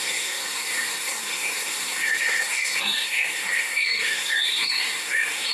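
Small birds singing in the background, a busy mix of short chirps and warbled phrases, thin at first and fuller and louder from about two seconds in.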